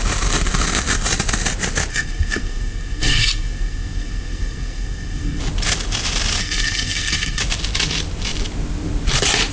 scissors cutting paper
cutting, paper, scissors